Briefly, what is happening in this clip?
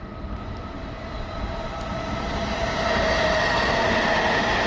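JR 255 series limited-express electric train approaching and passing at speed.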